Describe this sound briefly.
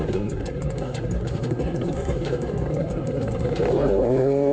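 A low, quiet vehicle-cabin rumble with a few faint clicks.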